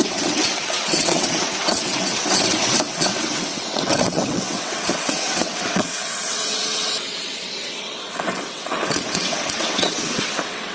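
Vacuum cleaner running with a bare metal wand, sucking up small craft scraps (paper pieces, buttons, sequins, plastic bricks) that rattle and clatter up the metal tube. The clattering eases to a steadier suction for a second or so about six and a half seconds in, then picks up again.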